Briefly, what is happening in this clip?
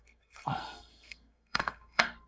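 Clicks, knocks and scrapes of a car's plastic smart key module (SMK) being handled and worked on at a desk.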